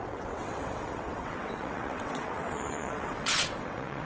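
Pentax K-5 II DSLR shutter firing once: a single short mirror-and-shutter click about three and a half seconds in, over a faint steady background hiss.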